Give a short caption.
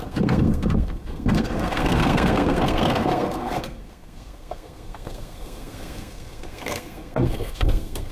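Commodore 64 motherboards scraping and clattering against one another as they are pulled out of a tightly packed cardboard box: a harsh scraping with many sharp clicks.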